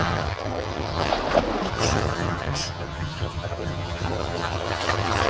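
Small sea waves washing and splashing against shoreline rocks, with wind rumbling on the microphone in irregular gusts.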